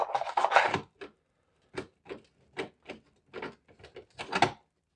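A rustle of handling at the start, then a series of short clicks and taps as a screwdriver works at the screws of a 1971 Mustang instrument cluster's housing.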